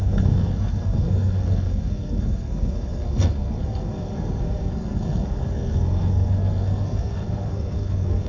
train approaching Puttgarden main station (there is only one).
as the train rolls off from the ferry, the motor roars, the rails ratter, and the conductor proves to be multilingual...